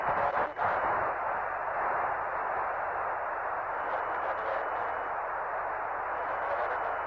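Radio static on the Apollo lunar module's air-to-ground voice channel: a few clicks near the start, then a steady hiss.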